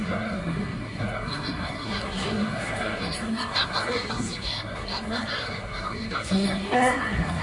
Taipei EXPO Park - Taiwan rock band Fair
27 October 2012, 16:37